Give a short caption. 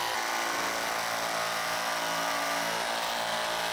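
Milwaukee Fuel jigsaw running steadily as its blade cuts a notch out of a luxury vinyl plank.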